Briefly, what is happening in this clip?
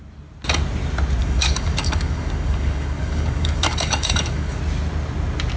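Metal clicks, clinks and scrapes of hand tools and bolts on a BMW HP4 race engine's cylinder head as it is unbolted.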